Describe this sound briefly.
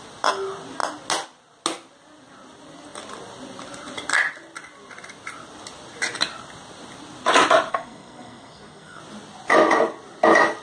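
A steel spoon tapping and cracking eggs open over a steel tumbler: sharp knocks and clinks of spoon on shell and steel, in several short clusters, some ringing briefly.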